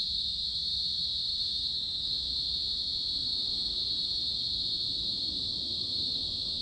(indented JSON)
{
  "title": "cicada and aeroplane drone",
  "date": "2010-12-10 12:27:00",
  "description": "captured for (un)pleasant over drones",
  "latitude": "-33.91",
  "longitude": "151.16",
  "altitude": "13",
  "timezone": "Australia/Sydney"
}